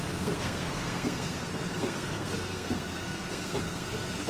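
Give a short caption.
Inside an Orion V transit bus on a wet road: steady engine and tyre hiss.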